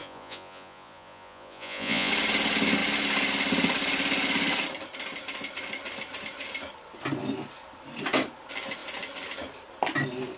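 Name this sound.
sewing machine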